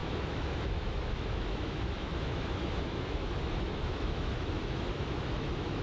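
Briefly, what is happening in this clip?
Choppy ocean surf breaking on a beach in a steady rush, with onshore wind rumbling on the microphone.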